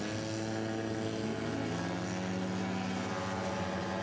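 Large RC model biplane's piston engine and propeller running at high power as it takes off, the pitch rising near the start as the throttle opens and then holding steady.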